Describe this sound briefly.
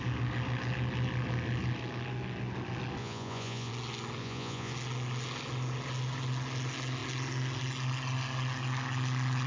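Several Supermarine Spitfires' Rolls-Royce V12 piston engines running at high power for a formation takeoff run, a steady deep propeller drone.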